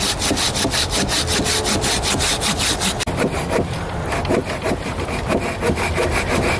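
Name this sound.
hand saw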